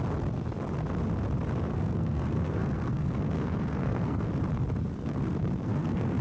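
Strong wind buffeting the microphone: a loud, steady, low rushing noise that wavers in strength, from the storm's winds near a tornado.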